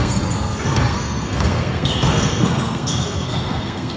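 Basketball dribbled on a hardwood gym floor, irregular sharp bounces, mixed with short high squeaks of sneakers on the court.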